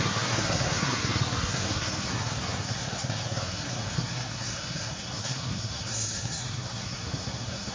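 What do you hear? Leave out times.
Steady hum of a motor vehicle engine running.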